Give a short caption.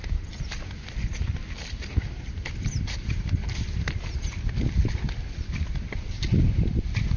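Footsteps of a person walking on soft, rain-soaked field soil.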